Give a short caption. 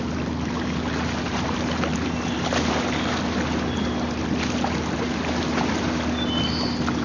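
Small boat's motor running with a steady hum while the hull moves through the water, with water and air rushing past throughout. A few brief high chirps stand out over it.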